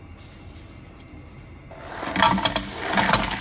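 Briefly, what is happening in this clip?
Cubes of mochi frying in oil in a small rectangular frying pan.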